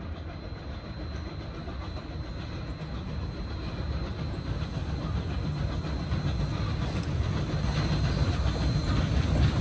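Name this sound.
steam train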